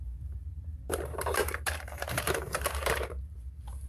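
Plastic toys being handled and knocked together: a rapid, irregular run of small clicks and rattles lasting about two seconds, starting about a second in, over a low handling rumble.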